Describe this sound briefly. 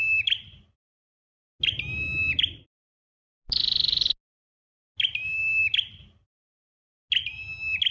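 Ashy tailorbird (Orthotomus ruficeps) calling.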